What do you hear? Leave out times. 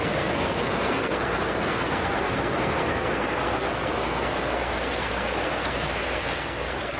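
Sea surf washing against the breakwater rocks, with wind buffeting the microphone.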